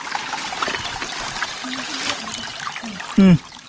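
Shallow forest stream trickling and burbling over rocks. About three and a half seconds in, a single short, loud call falls in pitch.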